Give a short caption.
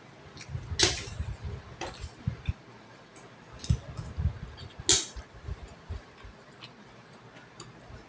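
A person eating macaroni close to the phone's microphone.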